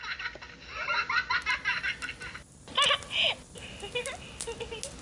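High-pitched giggling and little laughs, with a louder burst about two and a half seconds in and a few sharp clicks after it.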